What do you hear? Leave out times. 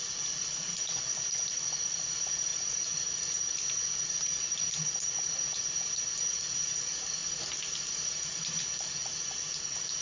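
Thin stream of water running steadily from a kitchen faucet into the sink, with scattered faint ticks and splashes.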